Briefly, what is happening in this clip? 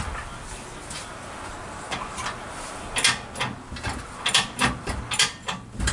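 Scattered knocks and clicks of hand work under a truck at its lowered fuel tank.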